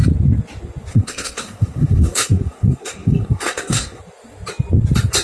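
Irregular dull knocks and sharp metal clicks of a child's balance bike front wheel and fork being handled and fitted together, quieting briefly a little after four seconds.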